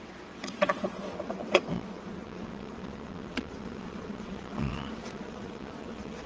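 Honeybees buzzing in a steady hum over an opened hive box, with a few light clicks and knocks as the wooden frames are worked.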